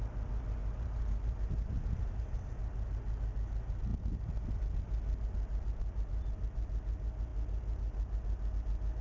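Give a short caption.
Heavy diesel freight locomotive engines running.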